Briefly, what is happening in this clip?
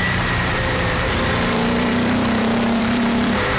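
Palmer Jaguar JPLM race car's engine accelerating hard through the gears, recorded onboard.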